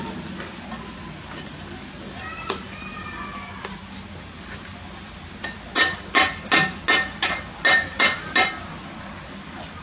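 A steel brick trowel chopping at a hand-held clay brick to trim it: about eight sharp metallic strikes, roughly three a second, with a ringing tone from the blade, starting a little past halfway through.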